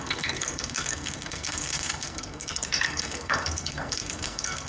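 Spoonful of cooking oil crackling and sizzling softly in a hot non-stick frying pan, with a few sharper pops.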